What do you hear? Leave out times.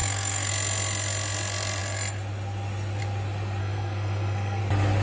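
Schaublin 102 lathe set up for wheel cutting, its cutter spindle motor running with a steady deep hum while it cuts the teeth of a brass clock wheel.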